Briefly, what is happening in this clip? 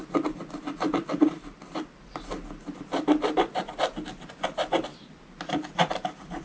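Pointed wooden stylus scraping the black coating off scratch-art paper in rapid short back-and-forth strokes.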